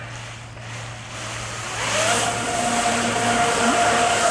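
Electric jet surfboard's jet drive spinning up about halfway through: a whine rises, then holds as a steady high whine over rushing water spray as the board gets under way.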